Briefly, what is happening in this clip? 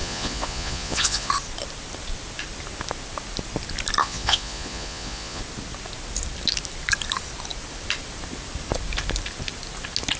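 Wet mouth sounds of a hard-candy lollipop being sucked and licked right at a mini microphone: irregular soft smacks and clicks of lips, tongue and saliva on the candy.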